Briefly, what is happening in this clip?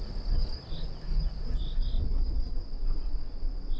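Insects trilling steadily on one high note, with a few short higher chirps.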